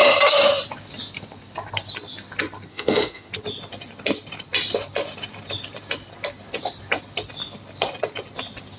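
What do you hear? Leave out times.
A spatula stirring and scraping a thick, wet curry in a metal pot: scattered light clicks and scrapes of the utensil against the pot, with several louder bouts of stirring.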